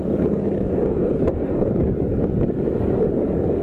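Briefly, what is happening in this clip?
Steady roar of wind buffeting the camera microphone on a motorcycle riding at road speed, with engine and tyre noise running underneath.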